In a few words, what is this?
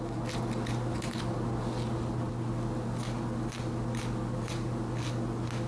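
tweezers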